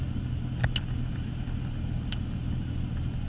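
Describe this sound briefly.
Steady low drone of a Sterling tandem-axle plow truck's diesel engine and drivetrain, heard from inside the cab while driving, with scattered single sharp ticks and clicks.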